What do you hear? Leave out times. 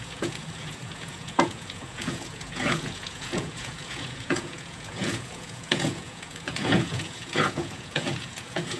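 Rice being stir-fried in a wok, turned with a wooden spatula.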